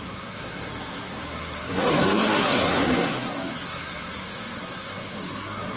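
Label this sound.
car exhaust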